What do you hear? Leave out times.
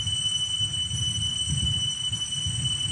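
Altar bells rung at the elevation of the chalice after the consecration.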